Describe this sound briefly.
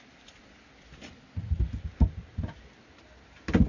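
Firewood logs knocking and thudding as they are set down on a porch floor.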